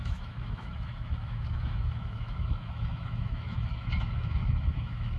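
Farm tractor engine running steadily as it pulls a hay rake, growing a little louder as it comes closer.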